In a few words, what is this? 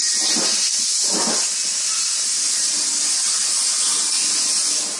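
compressed air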